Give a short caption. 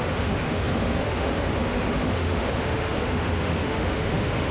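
Loud, steady rush of a creek cascade and waterfall pouring over rock.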